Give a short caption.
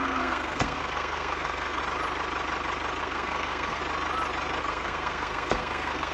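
Tractor engine running steadily with a low, even drone.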